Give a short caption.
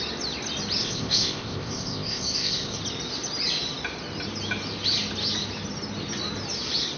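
Japanese white-eyes calling: many short, thin, high chirps in quick succession, each sweeping down in pitch, over a faint steady low hum.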